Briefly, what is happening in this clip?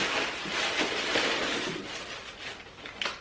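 Paper and card packaging rustling and crinkling as a gift box is unpacked by hand, with a couple of light knocks.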